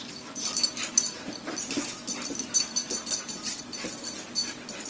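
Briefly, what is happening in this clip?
German Shepherd puppies play-fighting, giving short, irregular whines, grunts and panting as they wrestle.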